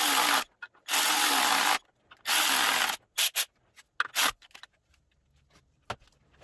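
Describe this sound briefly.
Power driver with a T60 bit on an extension running in about eight short bursts, spinning the new flywheel bolts in before they are torqued. Light metallic clicks and knocks come first, as the bolts are started by hand.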